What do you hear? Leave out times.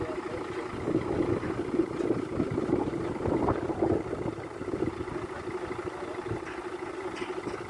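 Heavy skip-loader truck's diesel engine idling steadily.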